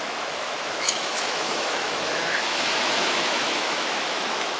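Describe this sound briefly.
Surf washing on a beach.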